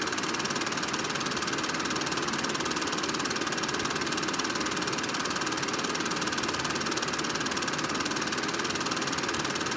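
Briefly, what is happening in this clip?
Home-movie film projector running, its motor and film mechanism making one even, unbroken mechanical noise.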